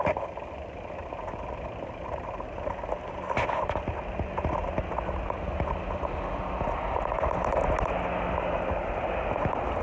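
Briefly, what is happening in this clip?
Wind buffeting and road rumble while riding along a road, with frequent sharp rattles and clicks from the ride over the road surface.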